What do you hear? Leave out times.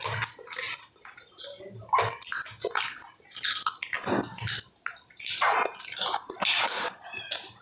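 Close-up wet eating sounds of rice mixed with dal eaten by hand: a quick, irregular run of short squelching chews and mouth sounds.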